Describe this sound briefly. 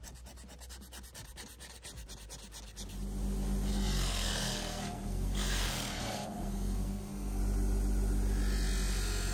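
Sandpaper rubbed back and forth along a wooden hammer handle in rapid, even strokes.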